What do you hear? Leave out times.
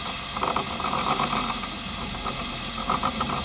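A sport-fishing boat's engines drone steadily under the hiss and rush of the wake while trolling, the sound swelling and easing with the sea.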